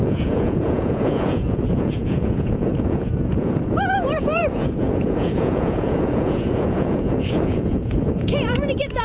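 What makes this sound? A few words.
wind noise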